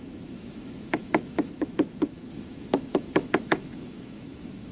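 Small hammer tapping the wooden bottom planking of a boat's transom to sound it out: two quick runs of light knocks, six and then five, about four or five a second. The planking sounds hollow, which the owner takes for bad vertical checking or softness on the other side.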